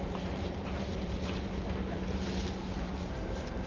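Running noise of a Siemens C651 MRT train heard from on board: a steady rumble of wheels on track, with a steady low hum that stops about three seconds in.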